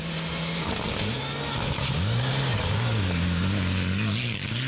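Rally car on a gravel stage approaching and passing close by, its engine revs rising and falling over a rush of noise from the gravel, growing louder about two seconds in and loudest near the end.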